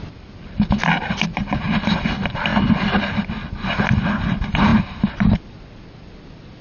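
Knocks, scrapes and splashing from a plastic sit-on-top kayak being paddled. A cluttered burst of sharp knocks starts about a second in and cuts off suddenly near the end.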